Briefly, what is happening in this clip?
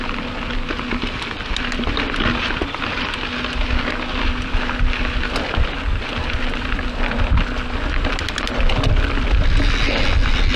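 Mountain bike rolling over a dirt trail: a steady crackle of tyres on loose dirt and gravel, peppered with small clicks and rattles, over a low rumble.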